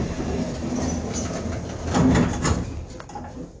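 Elevator door sliding with a low rumble, swelling about two seconds in with a few knocks, then dying away near the end.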